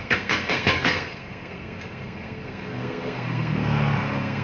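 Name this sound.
developer unit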